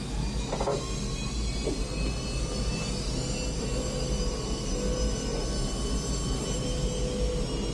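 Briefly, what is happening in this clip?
Jet engines running, with several high whines slowly rising in pitch over a steady low rumble, as in a spool-up before launch.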